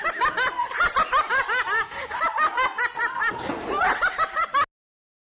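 People laughing hard in quick, high-pitched ha-ha-ha bursts, cut off abruptly to dead silence near the end.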